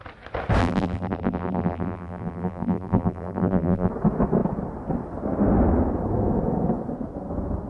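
Thunder: a sharp crack just under half a second in, then a long rolling rumble with crackling that swells again about five and a half seconds in and fades near the end.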